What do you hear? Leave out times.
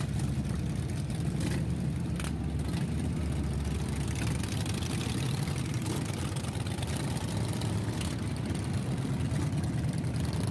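Harley-Davidson Sportster V-twin engines running loud under the camera rider.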